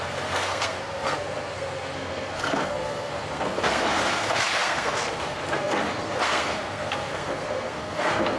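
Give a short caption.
Komatsu hydraulic excavator working a house demolition.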